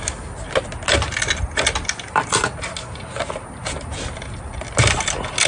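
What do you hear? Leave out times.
Irregular light clicks and knocks of small wooden dowel pins being pulled out of a wooden board and handled.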